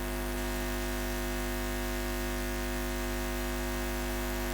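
A steady hum of several held tones over a hiss, fading out near the end.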